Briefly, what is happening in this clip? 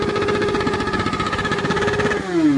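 BMW S1000RR inline-four with an Akrapovič exhaust held at high, steady revs during a smoky rear-wheel burnout.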